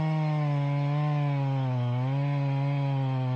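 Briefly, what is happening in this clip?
Old two-stroke chainsaw running at full throttle and cutting wood, its engine pitch wavering under load.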